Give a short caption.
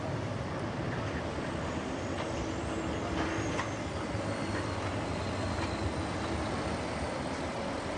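Alstom TFS trams running on street track: a steady rumble of motors and wheels mixed with city traffic.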